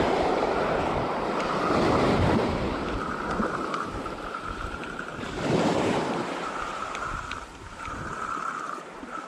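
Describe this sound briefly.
Small waves washing and breaking on a sand beach, swelling a few times, with wind on the microphone.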